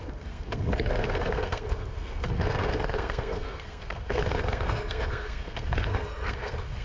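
Mountain bike riding down a long stair set, its tyres knocking on the steps in a run of irregular thuds and rattles, with wind rumbling on the microphone.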